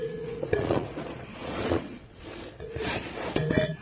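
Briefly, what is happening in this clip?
Light metallic clinks and knocks among scraping and rustling.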